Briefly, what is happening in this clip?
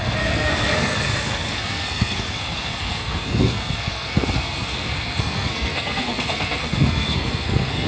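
EF210 electric locomotive hauling a long container freight train past.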